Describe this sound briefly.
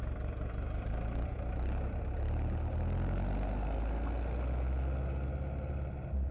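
Ursus C-355 tractor's four-cylinder diesel engine running steadily under load while pulling a field cultivator.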